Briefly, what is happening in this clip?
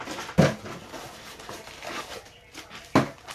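Cardboard box and plastic bubble wrap being handled as a figure is pulled out: rustling and scraping.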